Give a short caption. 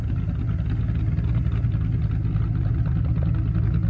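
Rebuilt Ford 5.0 V8 in a 1989 Mustang, with a Comp Cams XE270HR-12 camshaft, running steadily at idle through its exhaust.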